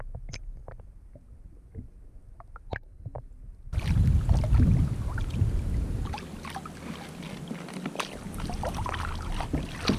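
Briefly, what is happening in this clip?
Muffled underwater rumble with a few faint clicks.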